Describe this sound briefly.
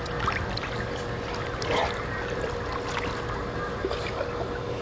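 A dog paddling through pool water, its strokes splashing and sloshing.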